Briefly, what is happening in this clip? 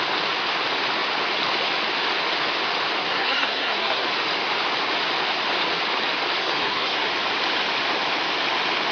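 Flowing river water: a steady, even rush with no breaks or distinct events.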